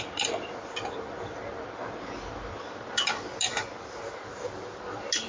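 Sharp metallic clinks and taps of tools and parts being handled on the engine, several coming in quick pairs, over a faint steady hiss.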